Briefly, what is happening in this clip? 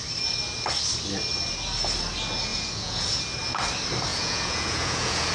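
Water poured from a glass mug into a tray of flour to make batter.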